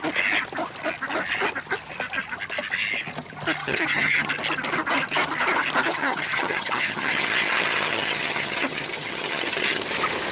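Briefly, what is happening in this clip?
A large flock of tame mallard ducks quacking and chattering continuously, many birds calling over one another.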